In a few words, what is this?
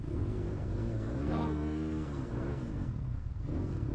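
motorcycle engine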